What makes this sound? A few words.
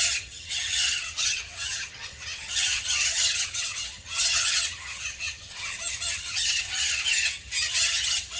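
bird flock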